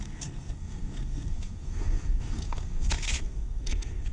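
Wind rumbling on the microphone, with scattered small clicks and a short scraping crunch about three seconds in as a plastic ice-fishing tip-up is wound in and lifted out of the hole in the ice.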